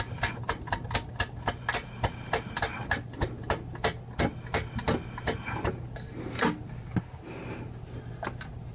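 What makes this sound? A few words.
ratchet wrench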